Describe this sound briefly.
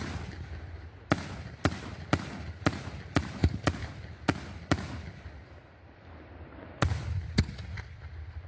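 Aerial firework shells bursting in rapid volleys: many sharp bangs over a low rumbling echo, with brief lulls between the volleys.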